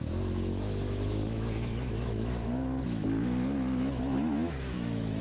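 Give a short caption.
Enduro motorcycle engine revving hard, its pitch climbing and dropping back over and over as the rider accelerates and shifts, with no let-up.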